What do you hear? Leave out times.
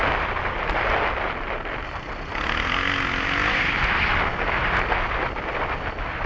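KTM trail bike's engine running as the bike is ridden along a dirt track, heard from the rider's helmet.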